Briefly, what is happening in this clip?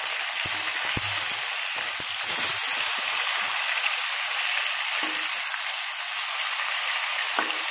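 Pieces of rohu fish sizzling in hot oil in a metal wok, a steady hiss, with the scrape and knock of a spatula turning the pieces now and then.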